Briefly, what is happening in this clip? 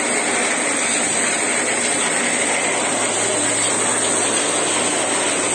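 Petkus 541 seed cleaner running steadily: a constant mechanical rattle over a low hum, with grain streaming through the machine.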